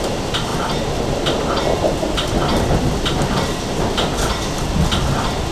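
Running noise inside a moving commuter train coach: a steady rumble with a faint regular ticking about once a second and a heavier bump near the end.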